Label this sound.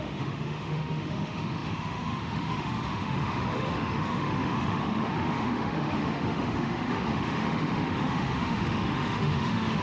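roller coaster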